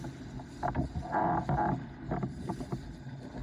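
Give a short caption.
Windsurf board sailing.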